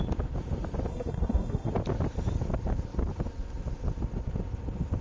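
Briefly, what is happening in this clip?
Motorcycle running on the move, with heavy wind buffeting on the microphone as the bike is ridden along a road.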